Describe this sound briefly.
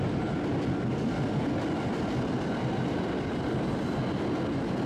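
Hankyu electric commuter train running past close by at speed: a loud, steady rush of wheel-on-rail noise with clattering over the rail joints.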